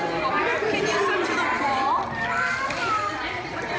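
Children's voices calling and chattering over one another, with adults talking among them; one high call rises sharply about two seconds in.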